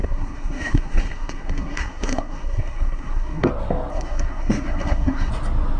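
Handling noise as a wooden stick is wedged into a hollow gourd resonator (deze) to hold an mbira in place: scattered knocks, taps and scraping of wood against the gourd.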